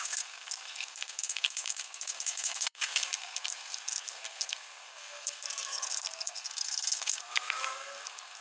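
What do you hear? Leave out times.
Light metallic clicks and rattles as the steel parts and housing of a Suzuki Swift's removed rack-and-pinion steering rack are handled and worked on during disassembly.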